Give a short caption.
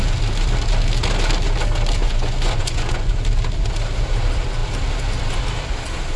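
Cabin noise of a car driving on a wet road in rain.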